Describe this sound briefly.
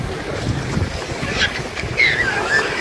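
Wind buffeting the microphone over shallow sea waves washing in and splashing around the wading children.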